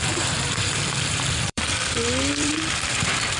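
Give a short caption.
Crackling and light clicking of grilled prawn shells being broken and peeled apart by hand, with eating sounds.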